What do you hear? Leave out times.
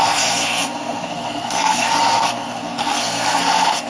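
Bench belt sander running steadily, with a wooden wok handle pressed against the moving belt in repeated passes.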